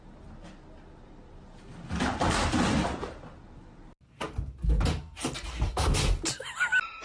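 A burst of noise lasting about a second, then several sharp bangs of a closet door being slammed, the loudest about six seconds in.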